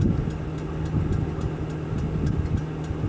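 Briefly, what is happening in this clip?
Loose wastegate flapper of the Audi 2.0 turbocharger's K03 turbo knocking in its bushing as the actuating arm is shaken by hand: a few irregular clunks over a steady low hum. The play is the sign of a worn, loose wastegate, the cause of the underboost fault that means the turbo must be replaced.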